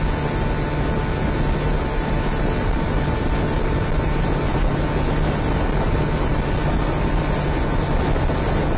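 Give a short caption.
Aircraft engine noise heard from inside the cockpit: a loud, unchanging drone of engines and rushing air, with a steady low hum and a thin steady whine above it.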